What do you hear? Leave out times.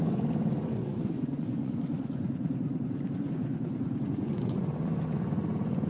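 Steady drone of a small boat motor driving a fishing kayak through calm water.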